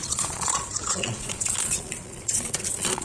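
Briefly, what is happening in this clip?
A paper takeout box and battered fried fish being handled: irregular crackles and rustles of stiff paper and crisp batter.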